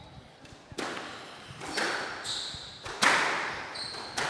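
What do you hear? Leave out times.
Squash rally in a hall.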